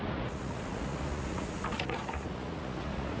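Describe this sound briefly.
Loud, steady rush of glacial whitewater rapids heard from a kayak in the current, the river churning and splashing around the boat.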